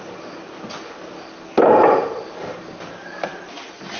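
Planed timber boards knocked down against a wooden workbench as they are arranged: a loud wooden knock about two seconds in, and a sharper, shorter one near the end.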